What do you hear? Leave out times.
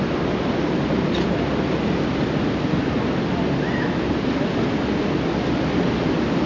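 Steady, even rushing noise with no rhythm and no voices.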